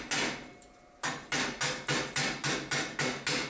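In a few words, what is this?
chipping hammer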